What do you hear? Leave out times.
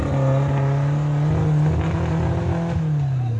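Small four-wheel-drive offroader's engine revving as it crawls down a steep, rutted dirt trench.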